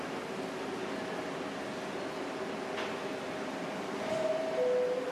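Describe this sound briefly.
New York City subway train at the station platform.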